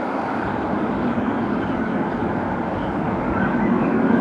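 Distant Eurocopter AS365 Dauphin twin-turbine helicopter running on its pad before takeoff: a steady rush of turbine and rotor noise that grows slowly louder toward the end.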